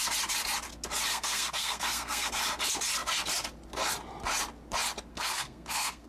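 Hand sanding with 80-grit sandpaper on the final coat of cured resin over a fiberglassed model airplane wing, scratchy back-and-forth strokes flattening the surface. The strokes run almost continuously at first, then become separate strokes about two to three a second from about three and a half seconds in.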